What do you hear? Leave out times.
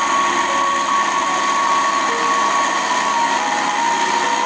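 Electric countertop blender running steadily, churning raw mango pulp and liquid in its glass jar.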